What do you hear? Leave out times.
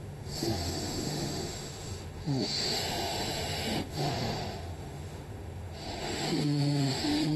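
English bulldog snoring in its sleep.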